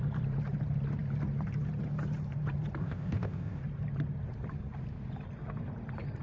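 Boat engine running steadily as the boat travels along the river, a constant low hum, with water splashing and rushing against the hull.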